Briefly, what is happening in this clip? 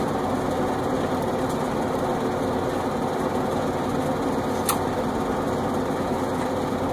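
Steady mechanical hum.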